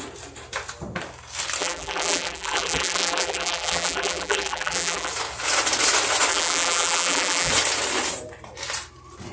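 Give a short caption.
Electrical cable being handled and pulled overhead among the ceiling joists: scattered clicks, knocks and rustles.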